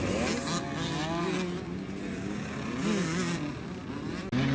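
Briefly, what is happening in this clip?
Several dirt bike engines running and revving, their pitch rising and falling.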